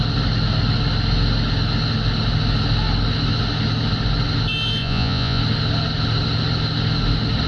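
Diesel engines of Tata Hitachi hydraulic excavators running steadily while their booms hold a load, with a steady high whine over the low engine sound. A short beep sounds about four and a half seconds in.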